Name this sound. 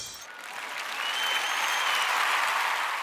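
applause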